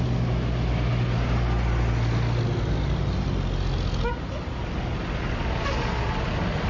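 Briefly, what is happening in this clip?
Diesel tractor-trailers passing one after another.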